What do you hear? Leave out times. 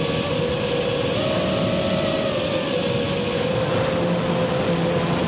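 A 5-inch FPV quadcopter's four brushless motors and propellers whining steadily in flight, heard through the onboard camera's microphone, over a constant rushing hiss of air.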